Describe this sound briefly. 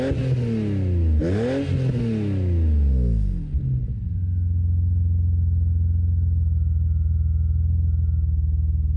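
BMW 850CSi's 5.6-litre V12 exhaust, heard at the tailpipes, blipped again and again: several sharp revs up and back down, some of them smaller.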